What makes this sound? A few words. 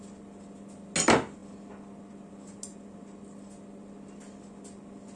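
knife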